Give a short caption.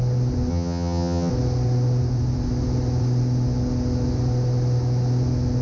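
Single-engine piston airplane's engine and propeller drone heard in the cockpit, steady and unchanging.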